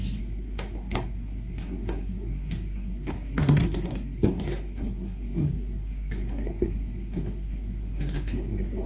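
LEGO bricks being handled and pressed together: scattered small clicks and taps, with a quick run of louder clicks about three and a half seconds in and a short rattle near the end.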